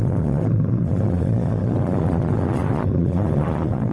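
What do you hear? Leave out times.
A motorcycle riding along the road, heard onboard: a steady low drone of engine and wind noise, with short gusts of higher noise now and then.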